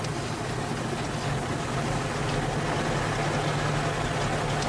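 Car engine running at a steady speed, heard from inside the cabin as a low, even drone.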